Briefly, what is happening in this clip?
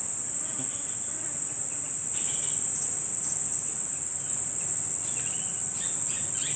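Steady high-pitched drone of a tropical insect chorus.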